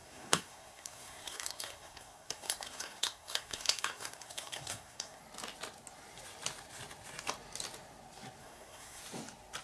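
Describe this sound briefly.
Small plastic kit-parts bag crinkling and rustling as it is handled, with light clicks of small parts being picked up and set down.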